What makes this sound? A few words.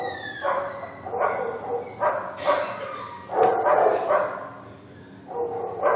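dog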